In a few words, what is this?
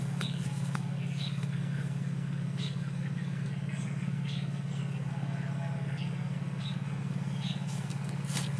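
bird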